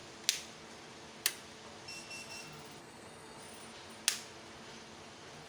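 Four sharp clicks of rocker switches on the load panel as the heater loads on a homemade pure-sine-wave inverter are switched, over the steady hum of the inverter and its cooling fan. A short faint high whistle sounds about midway.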